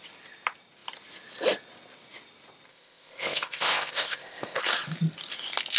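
Rustling and handling noise as a velvet drawstring pouch is picked up and opened over plastic-wrapped items, with scattered small clicks. The rustling gets busier about halfway through.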